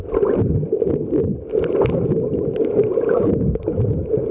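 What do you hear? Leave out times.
Muffled underwater water noise, heard from just below the surface: a steady churning rush with uneven low surges.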